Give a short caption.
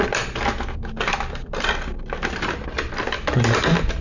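Thin clear plastic blister packaging crackling and clicking as it is flexed and handled while the wire twist ties holding a figure in it are undone.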